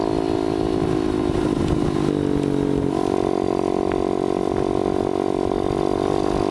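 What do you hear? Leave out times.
Small 50cc single-cylinder minibike engine running under way, heard from the bike being ridden, its pitch rising and falling several times as it speeds up and eases off. Wind noise runs underneath.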